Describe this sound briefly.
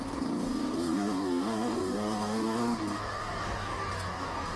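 Yamaha YZ125X two-stroke dirt bike engine revving hard while racing, its pitch rising and falling over and over as the throttle is worked on and off.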